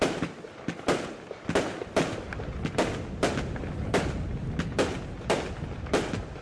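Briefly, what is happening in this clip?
Broekhoff "Fireworks University" compound firework cake firing shot after shot.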